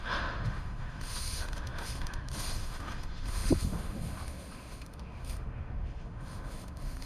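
Spinning reel working during the fight with a hooked tarpon: the reel's gears and drag give a steady mechanical clicking and whirring as line is worked against the fish.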